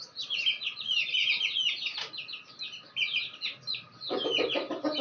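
Aseel chicks peeping continuously in quick, high chirps as they feed. About four seconds in, a lower clucking call from an adult chicken joins them.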